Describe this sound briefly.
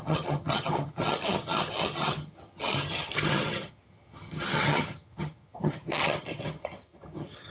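A small knife sawing back and forth through a crusty loaf on a wooden chopping board, in several bouts with short pauses between them.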